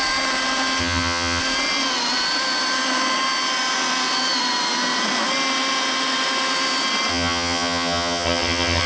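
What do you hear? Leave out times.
Milwaukee M18 Fuel cordless electric chainsaw with a 16-inch bar cutting through a thick log, its motor and chain whining steadily at full speed, the pitch sagging slightly at times under load.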